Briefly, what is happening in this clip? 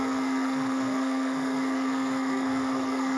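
DeWalt compact router on a CNC machine switched on.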